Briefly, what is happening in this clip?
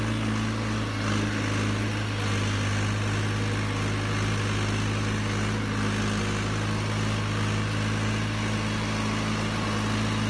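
Štore 404 tractor's diesel engine running at a steady speed while the tractor drives through mud, heard from the driver's seat.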